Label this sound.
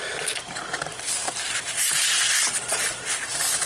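paper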